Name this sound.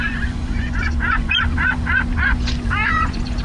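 bird flock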